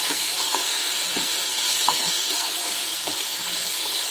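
Onion, tomato and capsicum masala sizzling in a non-stick kadai while a wooden spatula stirs it: a steady frying hiss with light scrapes and taps of the spatula against the pan every so often.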